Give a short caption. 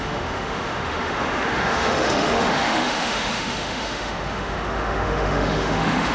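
Traffic passing on a wet road: steady tyre hiss and spray, swelling as vehicles go by one after another.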